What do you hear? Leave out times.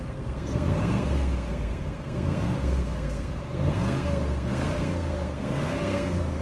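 1977 Corvette C3's L82 350 small-block V8 heard at the exhaust, running through the original mufflers with the catalytic converter removed. It idles and is revved again and again in short blips, the pitch rising and falling each time.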